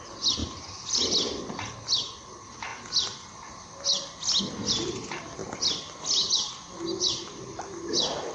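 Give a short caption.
Birds chirping in a rapid, steady stream of short, high chirps.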